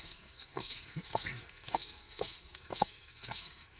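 A horse's hooves striking a gravel road in an even trotting rhythm, about two beats a second. Crickets chirp steadily behind it.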